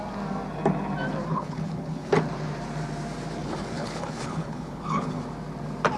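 A steady low hum, with two sharp clicks about a second and two seconds in, and a few brief squeaks.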